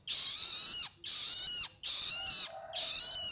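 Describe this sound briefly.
Juvenile long-tailed shrike (cendet) giving its begging call (loloan).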